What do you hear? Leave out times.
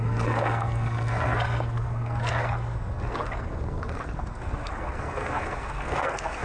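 A shallow rocky stream running over stones.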